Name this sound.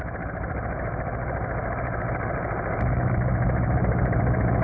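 engine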